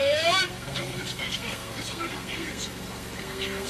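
A ride train running with a steady low hum. A high, rising cry ends about half a second in, and scattered voices sound over the hum.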